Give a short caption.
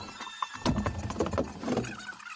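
Sped-up sound of drywall work, with sheets handled and moved.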